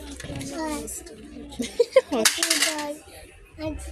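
A young child's babbling voice, with a short rustling noise about two and a half seconds in.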